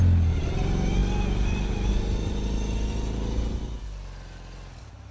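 Small engines of off-road lawn tractors running under load, with the revs rising and falling. The sound fades away over the last second or two.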